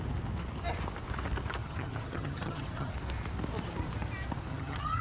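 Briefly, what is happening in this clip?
Footsteps running on a dirt pitch during a casual football game.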